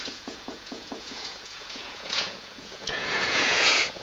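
Whiteboard marker writing on a whiteboard, mostly faint: a few soft ticks, then near the end a longer scratching stroke of the felt tip.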